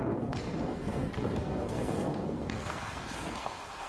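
Ice skates scraping and gliding on the rink, heard from a helmet camera with wind rush on the microphone and a sharp click about two and a half seconds in. Near the end comes a short, steady high whistle tone.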